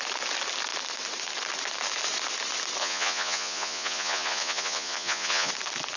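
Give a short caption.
Steady rain falling, a dense patter of drops hitting hard ground and leaves.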